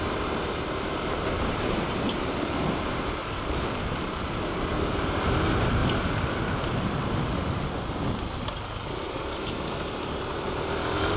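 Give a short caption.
Motorcycle engine running steadily on the move, with wind noise over the microphone.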